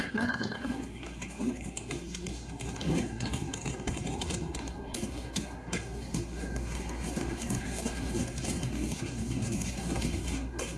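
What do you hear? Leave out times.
Wire whisk stirring dry rice flour mixture in a glass bowl, its wires scraping through the powder and clinking against the glass without a break.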